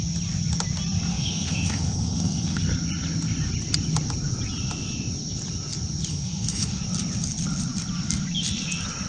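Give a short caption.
Steady high-pitched insect chorus from the surrounding shoreline, over a low steady rumble, with a few faint clicks.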